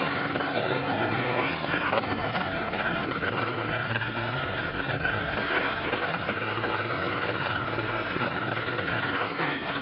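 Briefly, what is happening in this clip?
On-board sound of a motorcycle engine riding slowly through traffic, its pitch rising and falling as the throttle is opened and closed.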